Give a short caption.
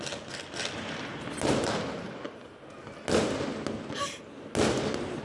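Aerial fireworks going off.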